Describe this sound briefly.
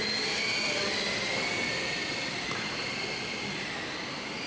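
Electric motors and propellers of a lightweight indoor RC model Dash 8 Q300 whining in flight.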